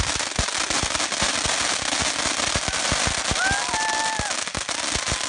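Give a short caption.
Ground fountain firework crackling: a dense, rapid run of sharp pops and crackles over the hiss of its spark spray.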